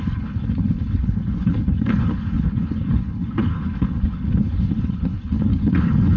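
Distant aerial fireworks shells bursting: a few separate booms, a second or two apart, over a steady low rumble.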